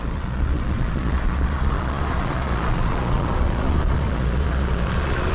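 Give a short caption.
Road traffic.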